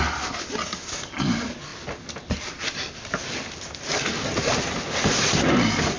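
Cardboard packaging being handled: rustling and scraping as a boxed item is worked out of a shipping box, with scattered small knocks and a louder knock right at the end.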